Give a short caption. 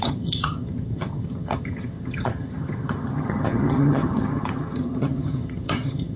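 A woman chewing crunchy food with her mouth closed, close to the microphone: irregular crisp crunching and clicking as she bites and grinds, over a faint steady low hum.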